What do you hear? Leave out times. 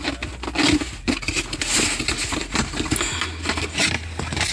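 A cardboard product box being opened by hand: irregular scraping, rustling and tapping of cardboard and packaging.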